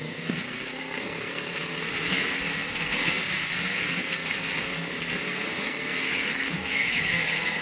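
Sport motorcycle engine accelerating under way. Its pitch climbs steadily, drops once about three seconds in as it shifts up, then climbs again. Wind rush builds as speed rises.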